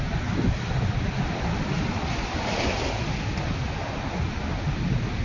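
Sea waves surging and breaking against large rocks, white water rushing through the gaps between them, with a louder wash of spray about two and a half seconds in. Wind buffets the microphone underneath.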